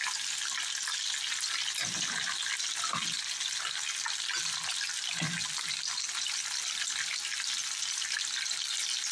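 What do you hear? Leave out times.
A pot of water with macaroni boiling on the stove: a steady bubbling hiss with small pops and crackles.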